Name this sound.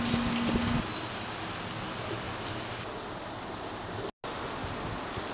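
rain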